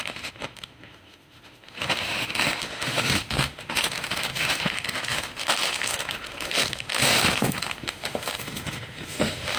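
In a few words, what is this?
plastic packaging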